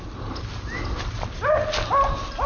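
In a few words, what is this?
dog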